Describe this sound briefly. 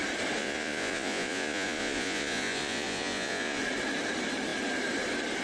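PKP Cargo ET22 electric locomotive and its freight wagons rolling past close by.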